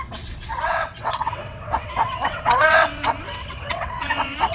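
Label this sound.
poultry flock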